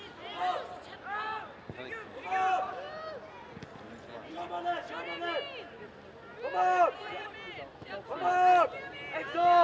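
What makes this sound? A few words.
shouting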